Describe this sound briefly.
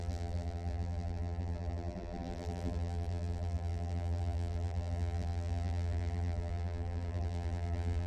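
Komatsu PC78 excavator's diesel engine running steadily under hydraulic load, heard from inside the cab.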